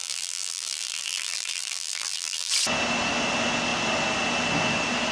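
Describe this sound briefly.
Whole crappie sizzling in hot oil in a stainless frying pan.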